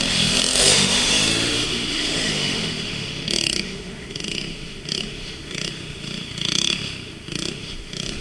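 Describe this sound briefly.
Small stunt motorcycles running in short throttle bursts, the engine note rising and falling as the bikes are wheelied and ridden past. Several sudden loud revs stand out.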